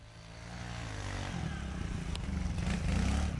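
A small dirt bike's engine running and revving as the bike rides toward the listener. It grows louder throughout, and its pitch rises about one and a half seconds in.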